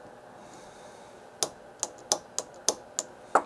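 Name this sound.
torque wrench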